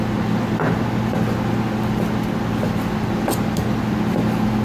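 Knife cutting raw beef on a plastic cutting board: a handful of scattered taps of the blade against the board, the sharpest about a second in, over a steady low hum.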